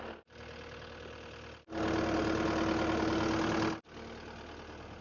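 Engine idling steadily, in short pieces that cut off abruptly three times. The middle piece is louder, with a steady whine over the engine.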